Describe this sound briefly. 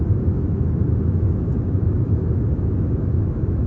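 Cabin noise of a jet airliner in flight: a steady low rumble heard from inside the passenger cabin.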